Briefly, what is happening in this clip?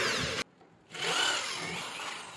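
Power drill with a hole saw cutting a hole through a wooden plank, its motor pitch rising and falling as the saw bites. It comes in three runs broken by short cuts.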